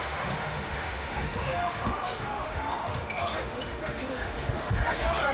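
Basketball arena game sound: a steady crowd murmur with faint voices, and a basketball bouncing on the hardwood court, with a few short thuds about five seconds in.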